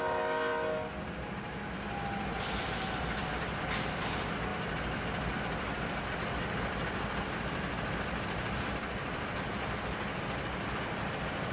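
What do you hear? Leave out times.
Freight train of covered hopper cars rolling past with a steady rumble of wheels on rail.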